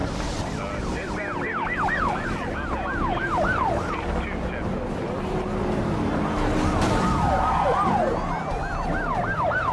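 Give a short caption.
Emergency vehicle siren on its fast yelp setting, sweeping rapidly up and down in several spells, over a steady rumble of engines and traffic.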